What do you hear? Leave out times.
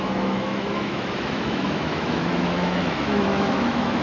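City road traffic: cars driving past through an intersection, a steady rush of engines and tyres.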